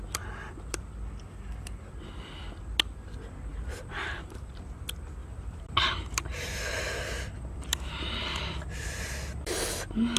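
A person eating sour green tamarind with chili salt: sharp lip smacks and chewing clicks between long hissing breaths drawn in and blown out through the mouth, the reaction to the sour, spicy bite.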